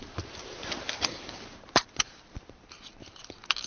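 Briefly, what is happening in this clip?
Fishing tackle being handled while a small spinner lure is picked out and changed: irregular sharp clicks and rustling handling noise.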